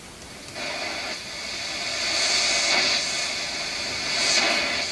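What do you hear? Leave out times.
Radio static hissing from the loudspeaker of a Realistic Portavision 19 portable TV with AM/FM radio.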